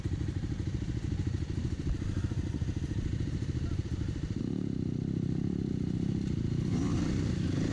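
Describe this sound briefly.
Kawasaki KLX300R dirt bike's single-cylinder four-stroke engine running under load on a rocky trail.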